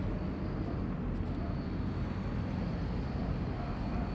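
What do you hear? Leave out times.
City street traffic: a steady rumble of passing road vehicles.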